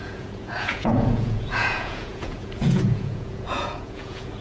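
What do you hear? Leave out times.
A person breathing out hard in short bursts from the exertion of a resistance-band exercise.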